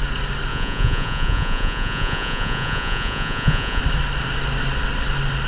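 Motorboat engine running steadily under way, with wind gusting on the microphone and water noise from the hull.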